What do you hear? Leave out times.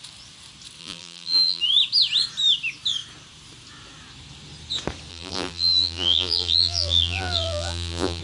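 Small birds chirping.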